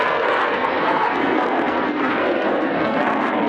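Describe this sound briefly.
Jet aircraft engine running as the jet climbs overhead: a steady, loud noise.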